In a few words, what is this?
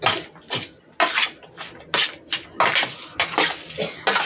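spoon on tray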